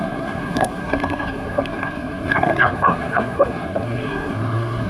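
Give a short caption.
Elk in the rut calling.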